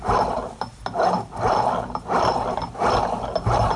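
Eaton M90 supercharger's rotors turned back and forth by hand, whirring and rattling in repeated bursts about one and a half times a second. There's still a wibbling: play that new needle bearings have not removed, which the owner suspects comes from worn pins on the rotor ends.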